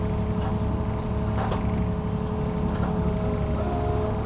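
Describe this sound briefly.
A scallop fishing boat's machinery running steadily: a low engine drone with a steady two-note whine on top and occasional sharp metallic knocks.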